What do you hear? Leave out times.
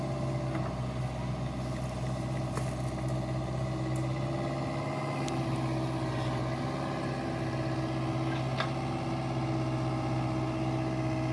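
Caterpillar 304E mini excavator's diesel engine running steadily under working load while the arm digs, with a few faint clicks along the way.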